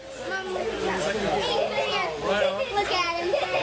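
Young children talking and calling out over a crowd's chatter, with high, lively voices, in a large room that echoes.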